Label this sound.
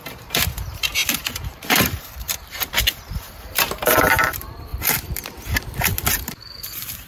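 wood knocking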